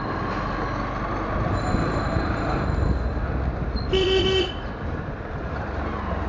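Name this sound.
motorcycle horn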